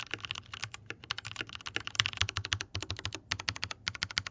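Mechanical keyboard, its switches lubed and its case filled with silicone, being typed on quickly: a dense run of short keystrokes with a few brief pauses.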